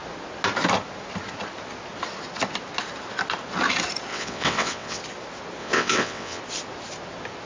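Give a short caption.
Small electric screwdriver running in eight short bursts as it backs out the laptop heatsink's screws.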